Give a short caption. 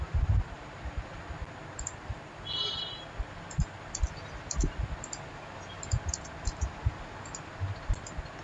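Irregular, fairly faint clicks of a computer mouse and keyboard keys being pressed while drafting in CAD software, with soft low thumps between the sharper ticks.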